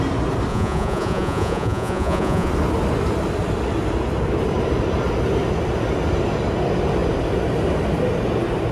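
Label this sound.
subway train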